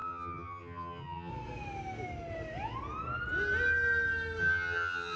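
Emergency vehicle siren wailing: a long falling tone that sweeps quickly back up about two and a half seconds in, then starts falling again, over a low background rumble.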